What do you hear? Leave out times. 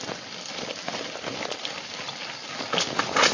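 Water spraying from a garden hose and pattering on leafy vegetables, a dense crackle of small drops.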